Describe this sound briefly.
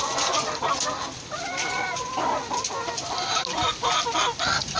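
Domestic hens clucking and cackling, with many short repeated calls and quick runs of notes.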